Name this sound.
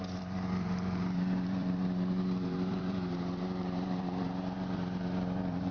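lawn mower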